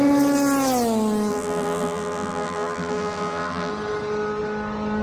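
A race car's engine passing at speed down the straight: its note drops in pitch about a second in as the car goes by, then holds steady while it fades into the distance.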